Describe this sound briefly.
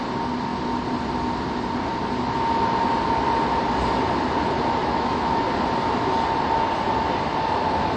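Kobe Municipal Subway 3000 series train running between stations, heard from inside a car: a steady rumble of wheels on rail with a constant high whine.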